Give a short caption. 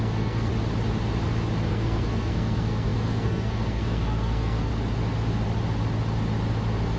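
Cessna 172's piston engine and propeller droning steadily in cruise descent, heard inside the cockpit as a deep, even hum.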